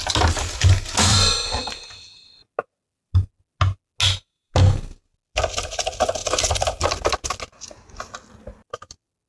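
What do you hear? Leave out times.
Clicks, knocks and rattles of Xbox One S internals being handled and fitted back together: the motherboard, its aluminium heatsink and the sheet-metal shield.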